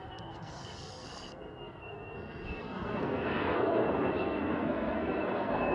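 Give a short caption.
Lockheed U-2 spy plane's jet engine passing low overhead.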